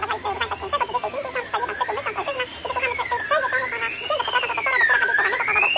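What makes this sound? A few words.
siren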